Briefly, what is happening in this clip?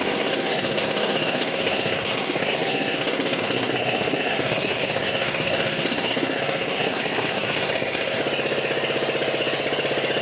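Onan generator's engine running steadily and loudly, fed by a vacuum-activated fuel pump fitted in place of its failed mechanical pump.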